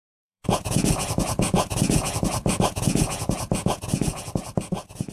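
A rapid, irregular run of sharp clicks over a scratchy rustle, about five clicks a second, starting about half a second in and dying away near the end.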